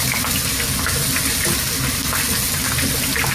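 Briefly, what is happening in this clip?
Meatballs and potatoes frying in a pan: a steady sizzle with many small, scattered pops and crackles.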